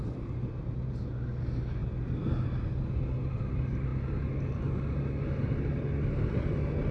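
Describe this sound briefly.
BMW K1200RS inline-four engine running steadily under way with road and wind noise, growing gradually louder.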